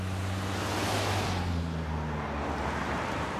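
Snowplow truck's engine running low and steady under road and wind noise, with a rushing swell that peaks about a second in.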